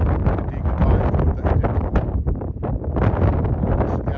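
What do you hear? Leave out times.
Strong wind buffeting a phone's microphone: a loud, uneven rumble that rises and falls in gusts.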